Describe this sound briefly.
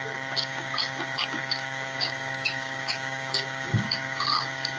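Close-up eating sounds: wet mouth clicks and lip smacks from chewing rice eaten by hand, with fingers squishing rice on a steel plate.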